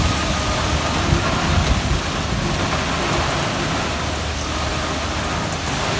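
Steady rain in a storm: an even hiss of rain falling on surfaces, with a low rumbling underneath that comes and goes.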